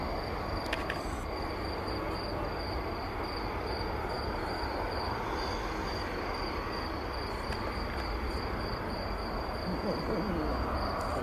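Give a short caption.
An insect chirping in a steady, evenly pulsing high trill, over a low steady rumble from a wide-body airliner's jet engines at taxi power.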